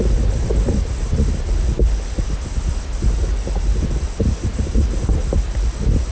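Muffled underwater sound picked up by an action camera in its waterproof housing: a low rumble with irregular soft knocks, the loudest about one and a half seconds in.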